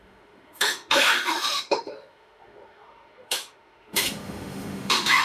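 Metal serving spoon scraping and clinking against steel cooking pots and a plate as rice and curry are served out, in a few separate scrapes with short clinks between.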